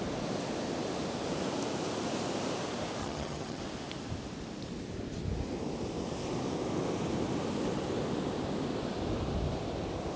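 Surf breaking and washing up the sand in a steady rush, easing a little around the middle and building again after.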